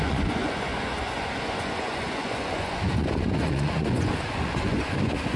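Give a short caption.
Wind buffeting the microphone in irregular gusts over a steady outdoor hiss.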